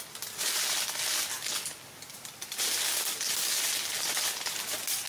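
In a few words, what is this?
rustling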